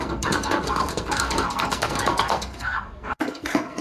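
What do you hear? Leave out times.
A dog's vocal sounds with rapid clicking as it paws at a glass sliding door.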